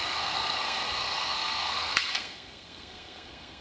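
Electric A/C vacuum pump running steadily, then switched off with a click about two seconds in, its noise dying away within half a second. It is shut down after the gauge valves are closed to test whether the evacuated A/C system holds vacuum.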